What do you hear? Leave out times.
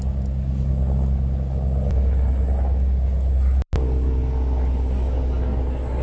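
A steady, low engine hum.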